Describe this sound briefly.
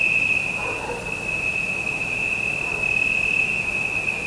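Crickets trilling in a steady, unbroken chorus.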